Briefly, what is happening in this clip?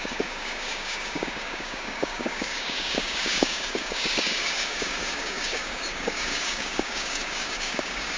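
Road noise of a moving Chevrolet Cobalt taxi.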